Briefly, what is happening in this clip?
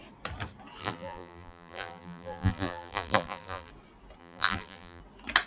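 Plastic casing of an HP laptop being handled and turned over on a table: a string of irregular clicks and knocks.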